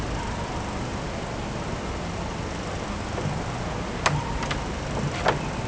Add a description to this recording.
"Round midnight with sequencer and LOL in background in the time of COVID19" Soundscape, Chapter XCI of Ascolto il tuo cuore, città. I listen to your heart, city, Friday, May 29th 2020, eighty days after (but day twenty-six of Phase II and day thirteen of Phase IIB and day seven of Phase IIC) of emergency disposition due to the epidemic of COVID19. Start at 11:57 p.m. end at 00:01 a.m. duration of recording 33’42”